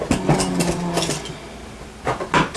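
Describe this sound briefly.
Small metal tools and parts clicking and clattering as they are handled and set down on a hard table, in irregular sharp taps.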